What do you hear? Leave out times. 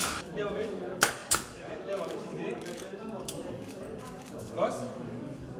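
Pneumatic nail gun firing fasteners into an OSB kennel roof.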